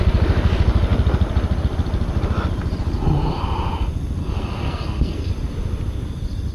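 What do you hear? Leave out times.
Motor scooter passing close and riding away, its small engine's rapid low pulsing fading steadily into the distance.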